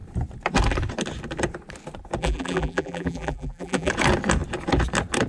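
Irregular small clicks and knocks of a hand tool and metal and plastic parts being handled while the screws of a rear heater-box actuator are started.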